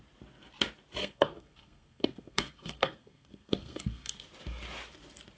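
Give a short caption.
Craft knife blade cutting through a thin piece of wood veneer, in irregular small clicks and scratchy strokes as the blade is pressed and drawn through the wood.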